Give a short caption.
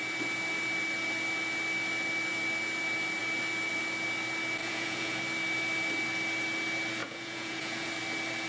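Drill press running a large hole saw through a pine block, with a shop vacuum on the dust hose running alongside.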